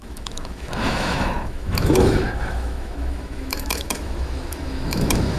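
Scattered computer mouse clicks and key taps, most of them in a run in the second half, over low room hum, with a short rustle about a second in.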